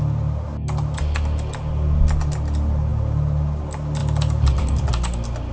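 Computer keyboard typing: a steady run of quick keystroke clicks, coming thicker in the second half, over a low steady hum.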